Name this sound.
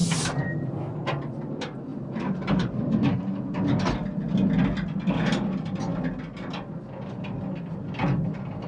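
steam train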